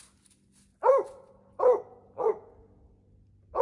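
Mountain Cur barking four times, three in quick succession about a second in and a fourth near the end: a squirrel dog barking treed at a squirrel it has run up a tree.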